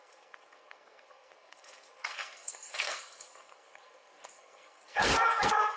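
Search dog barking three times in quick succession, loud, starting about four and a half seconds in, an alert at the spot under the stairs. Before the barks, faint clinking of metal, like keys or tags.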